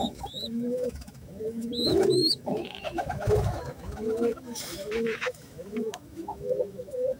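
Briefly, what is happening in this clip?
Domestic pigeons cooing: low, warbling coos repeated in runs with short pauses, and a few sharp clicks between them.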